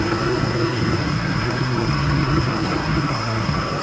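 Steady low electrical hum and hiss with a few faint steady tones: background mains hum at a soldering bench.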